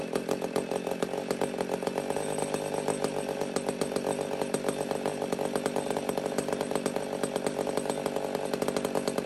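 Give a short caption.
Ported McCulloch Pro Mac 850 two-stroke chainsaw cold-started on choke with the decompression button: several hard pulls of the starter rope on a saw with high compression.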